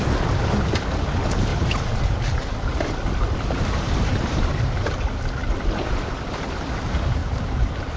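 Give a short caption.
Wind buffeting the microphone and sea water moving around a small fishing boat at sea: a steady heavy rumble, with scattered short sharp clicks and knocks.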